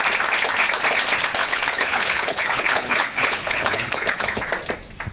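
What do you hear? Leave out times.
Audience applauding.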